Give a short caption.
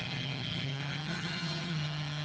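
Chainsaw revving up and down over and over.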